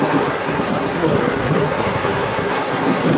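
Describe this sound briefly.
Heavy typhoon surf breaking and washing in, with wind buffeting the microphone.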